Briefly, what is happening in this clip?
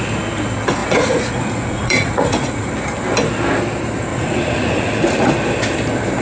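A ladle stirring a stew in a stainless steel saucepan, knocking and clinking against the pot's side now and then.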